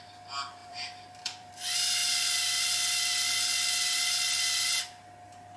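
LEGO Mindstorms EV3 servo motor running with a steady high whine for about three seconds, then stopping abruptly, as it drives a robot arm joint into its starting position. A few short clicks come before it as the EV3 brick's buttons are pressed.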